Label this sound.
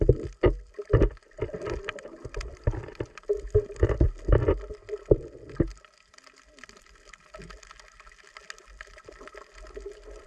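water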